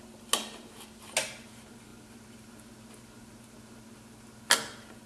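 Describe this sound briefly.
Scattered clicks and taps as a circuit board is handled and seated into the ChilLED Drive LED controller's white case.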